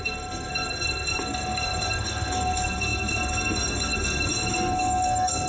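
Diesel locomotive running as the train rolls slowly along the rails: a steady low rumble with several steady high whining tones over it and a couple of faint clicks from the wheels. It grows louder as it passes close by another locomotive standing on the next track.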